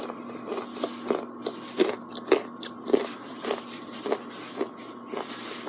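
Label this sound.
chewing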